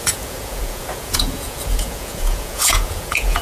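Plastic clicks and taps of a GoPro battery being handled and slotted into the bay of a Telesin plastic battery charger: a string of separate sharp clicks, the loudest about two and a half seconds in.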